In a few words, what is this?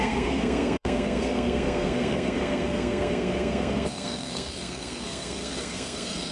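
table saw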